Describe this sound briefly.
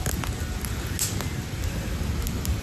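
Wood campfire crackling with scattered sharp pops over a low rumble.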